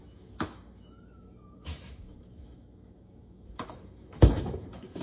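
Five sharp knocks and clatters from things being handled at a kitchen counter. The loudest is a heavy thud about four and a half seconds in.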